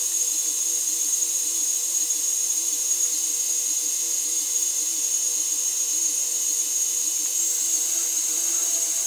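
A CNC mini mill's spindle runs with a steady high whine while a 1/8 inch end mill plunge-bores a hole in a metal plate. Under the whine, a low hum swells and fades in a regular cycle about every second.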